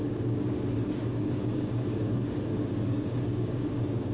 Sound effects > Other mechanisms, engines, machines
Domestic boiler firing up
A domestic floor-heating oil system boiler ignites, runs, and stops when the cycle is complete, and the water starts circulating beneath ceramic floor tiles. The boiler fan kicks in once the fuel starts burning in the chamber.
boiler, ignition, running, starting